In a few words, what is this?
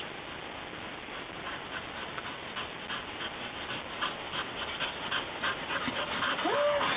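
dog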